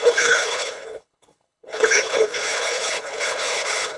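Yoda Jedi Talker toy's tiny speaker giving out its weird, noisy voice sound in two bursts, a short one and then a longer one after a brief pause; the owner suspects something might be wrong with it.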